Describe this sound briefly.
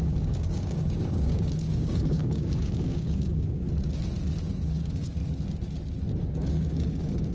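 Inside a car driving in rain: a steady low engine and road drone under rain hitting the windshield and body.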